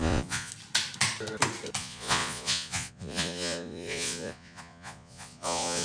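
Kitchen knife chopping on a plastic cutting board, a few irregular strokes a second. Near the end, vegetables in a frying pan start to sizzle steadily.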